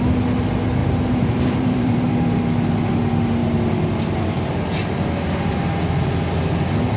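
Cabin noise inside a moving 2012 30-foot Gillig Advantage Low Floor transit bus: the steady drone of its engine and drivetrain mixed with road noise, with a low hum held through the first half and a few light rattles.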